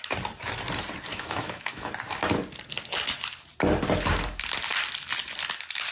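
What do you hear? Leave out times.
Surprise-egg wrappers and plastic toy capsules being handled and opened.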